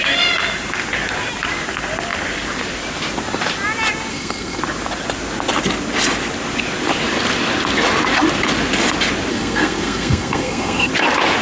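Low murmur of a tennis stadium crowd between points, with scattered faint voices and light taps. Near the end comes one sharp crack of a racket striking the ball, followed by a short vocal sound.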